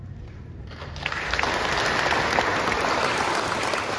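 A congregation applauding. The applause breaks out about a second in, swells quickly into dense clapping, and then holds steady.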